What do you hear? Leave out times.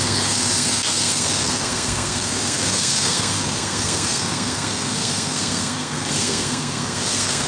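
Steaks sizzling on a char grill with fat flaring into flames.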